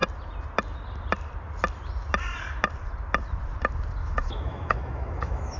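Knife chopping wild garlic leaves finely, in a steady rhythm of sharp cuts about twice a second.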